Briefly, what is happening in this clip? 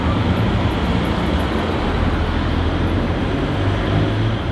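Steady city traffic noise: a continuous low rumble of passing cars under an even hiss.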